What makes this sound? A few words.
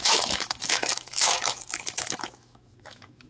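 pack wrapper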